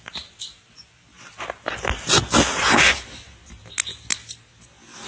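European goldfinches feeding at a seed dish: scattered sharp pecking clicks and seed crunching, with a short busier patch of crunching about two seconds in.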